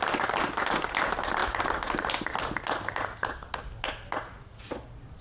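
Applause from a small group, separate hand claps heard individually, thinning out and dying away about four and a half seconds in, with a last clap or two near the end.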